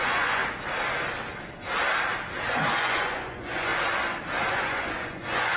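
A man's hard, rhythmic breathing under exertion through a set of barbell rows, about one breath a second, with a short grunt twice.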